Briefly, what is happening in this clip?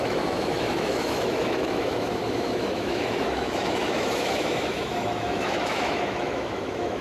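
R68 subway train running through the station without stopping.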